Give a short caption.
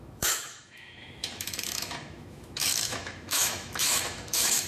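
Socket ratchet turning the upper shock mount bolt on a dirt bike.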